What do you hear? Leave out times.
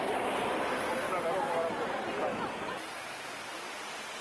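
Busy street noise with voices.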